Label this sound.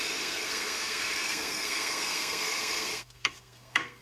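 hammer and chisel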